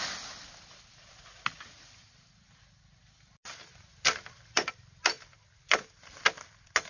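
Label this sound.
impacts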